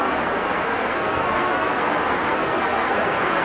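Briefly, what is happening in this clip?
Steady, even hiss with a thin, high-pitched steady whine above it: the self-noise of a trail camera's built-in microphone.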